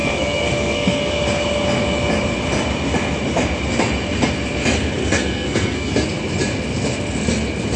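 Freight train of open gondola wagons rolling past under braking: a steady high-pitched brake squeal from the wheels runs over the rumble of the train. From about two and a half seconds in, the wheels click over the rail joints several times a second.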